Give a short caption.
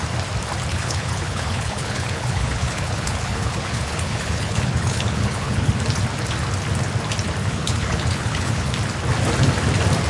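Steady rain falling, with separate drops ticking close by and a low rumble underneath.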